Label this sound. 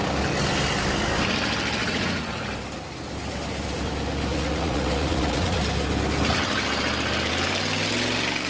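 bus engine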